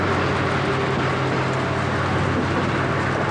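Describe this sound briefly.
Passenger train running, heard from a carriage window.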